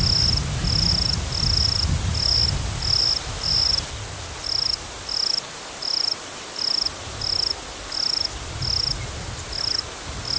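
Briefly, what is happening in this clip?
A cricket chirping steadily.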